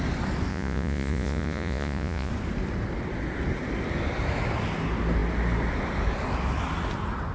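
Outdoor road noise, with wind rumbling on the microphone and the sound of passing traffic. It swells louder about four and a half to six and a half seconds in.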